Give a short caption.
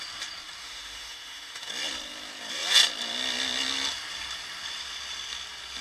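Enduro dirt bike engine revving up and down as it is ridden along a dirt track, heard from a helmet-mounted camera.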